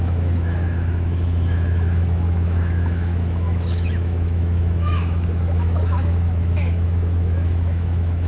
Lausanne Ouchy, Hafen am Genfersee
Schifffe am Genfersee vor der Winterpause
Lausanne, Switzerland, 2 October, ~19:00